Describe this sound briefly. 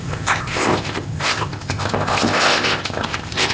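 Packaging crinkling and rustling, with scattered light clicks and knocks, as a set of hydraulic crimper dies is taken out.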